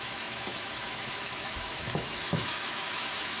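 Chicken breast pieces frying in hot oil in a pan, a steady sizzle as the added liquid cooks off and the meat browns on high heat. Two faint ticks a little past halfway.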